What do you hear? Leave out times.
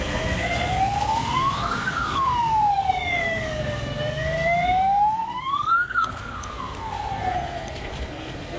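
Siren wailing.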